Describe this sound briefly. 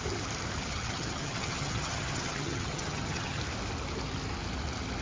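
Water trickling and splashing steadily in a stone street fountain.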